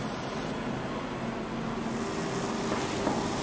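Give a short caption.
CNC machining centre running.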